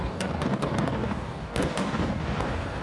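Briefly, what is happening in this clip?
Aerial fireworks shells bursting in quick succession: sharp bangs over a continuous low, echoing rumble.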